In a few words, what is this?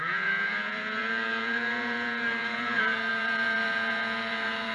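snowmobile engine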